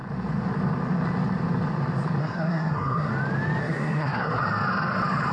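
A siren tone that rises once and falls back over about three seconds, starting midway, over a loud steady noisy rumble.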